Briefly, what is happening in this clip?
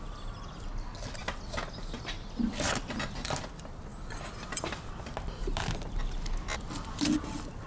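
Large knife cutting and scraping along a whole raw lamb carcass, with scattered short knocks and scrapes as the meat is handled.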